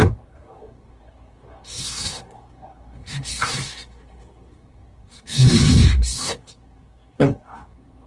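Marker pen drawing lines on pattern paper against a plastic ruler: a handful of short scratchy strokes, each under a second, with a couple of sharp clicks. About five and a half seconds in there is a heavier rustle and knock on the table.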